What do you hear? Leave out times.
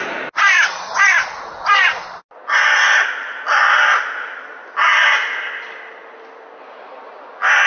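Crows cawing.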